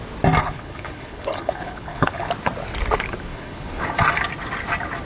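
Handling noises of a plastic plate and plastic bag on the ground: a sharp knock about half a second in, then scattered clicks and rustles, with a cluster of small clicks near the end.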